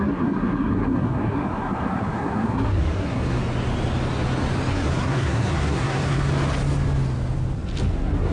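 Outboard motor of a small motorboat running under way, with water and air rushing past at first, then a steady low engine hum. A thin rising whistle climbs over it for a few seconds and stops abruptly about six and a half seconds in.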